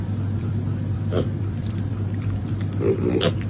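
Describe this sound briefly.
Piglets grunting a handful of times in short separate grunts over a steady low hum.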